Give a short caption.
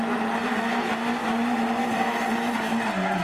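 Drift cars' engines revving hard, the pitch climbing and dropping again and again as the throttle is worked, over tyres squealing and skidding through the slides.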